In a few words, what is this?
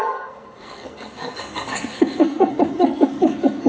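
laughter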